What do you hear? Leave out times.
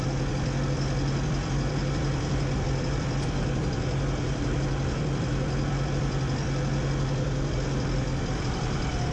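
New Holland T4.75 tractor's four-cylinder diesel engine running steadily, heard from inside the cab.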